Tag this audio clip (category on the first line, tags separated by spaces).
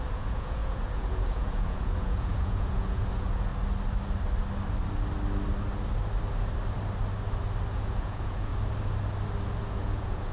Soundscapes > Nature
soundscape nature natural-soundscape meadow alice-holt-forest raspberry-pi phenological-recording field-recording